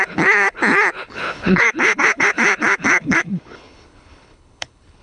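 A duck call blown in a fast string of loud quacks, about three a second, for some four seconds, aimed at ducks working the decoys. A single sharp click follows near the end.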